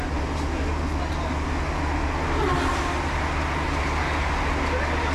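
Steady low rumble and hum of a motor vehicle, unchanging throughout, with faint voices talking underneath.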